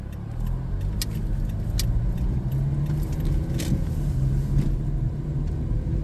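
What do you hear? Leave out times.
Car engine and road rumble heard from inside the car, with a faint regular ticking.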